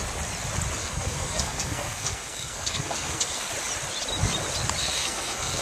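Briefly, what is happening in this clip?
Wind buffeting the microphone, an uneven low rumbling rush.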